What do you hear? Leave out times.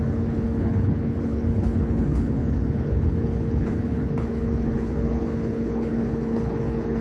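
Hong Kong Light Rail Phase III car heard from on board while running, a steady low rumble of wheels on track.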